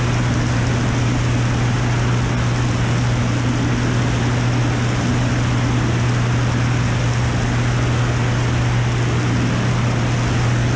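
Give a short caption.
Piper Turbo Saratoga's turbocharged six-cylinder engine and propeller in steady flight, a constant low drone under heavy wind rush on a camera mounted outside the aircraft.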